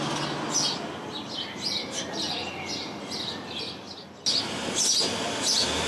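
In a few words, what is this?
house sparrow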